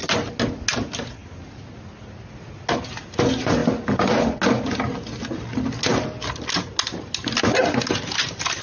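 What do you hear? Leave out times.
Hard plastic parts of a car side mirror assembly knocking, clicking and rattling as its housing and motor unit are handled and moved about. A few separate knocks come early.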